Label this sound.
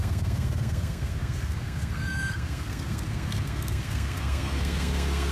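engine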